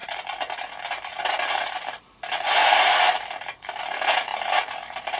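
Spirit box radio static hissing in uneven surges as it sweeps, cutting out briefly about two seconds in.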